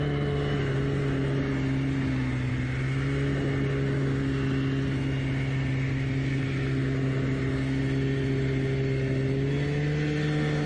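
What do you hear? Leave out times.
A 1983 Yamaha SS 440 snowmobile's two-stroke engine running under throttle while riding. Its pitch rises and eases back several times with throttle changes.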